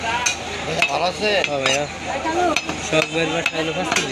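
A large broad-bladed butcher's knife chopping beef on a wooden stump block: several sharp knocks at an uneven pace, with voices in the background.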